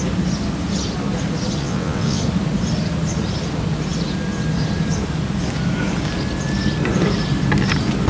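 Small birds chirping in quick, short, high notes repeated over and over, over a faint steady low hum.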